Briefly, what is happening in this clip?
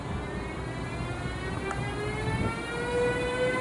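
Class 193 Vectron electric locomotive's traction drive whining, a stack of tones rising steadily in pitch as the train accelerates, over the rolling noise of passenger coaches on the rails.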